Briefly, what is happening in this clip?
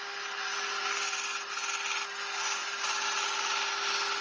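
Bandsaw running, its blade cutting a curve through a thick softwood block, a steady hum under the rasp of the cut.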